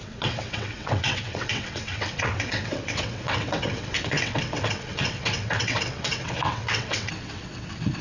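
Rapid, irregular light taps and clicks of coconut-coated cookies being rolled in desiccated coconut on a ceramic plate and set down on a ribbed glass serving plate. The taps start about half a second in and stop about a second and a half before the end, with one sharper clack near the end.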